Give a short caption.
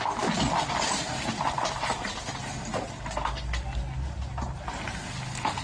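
Irregular clattering and knocking.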